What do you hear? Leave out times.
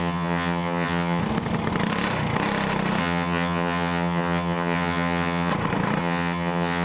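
Onboard sound of a caged dirt-track kart's small engine running steadily at low revs, with a constant rattle of the chassis and camera mount.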